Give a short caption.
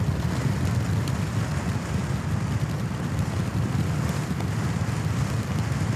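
Black Cat 'SHHH!!!' low-noise fireworks cake fizzing and crackling steadily as it throws sparks, with no loud bangs, over a steady rumble of wind on the microphone.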